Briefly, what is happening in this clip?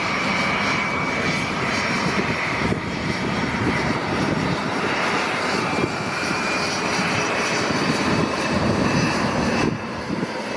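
Cessna Citation CJ business jet taxiing, its twin Williams FJ44 turbofans at low taxi power: a steady high whine over a continuous rushing jet noise.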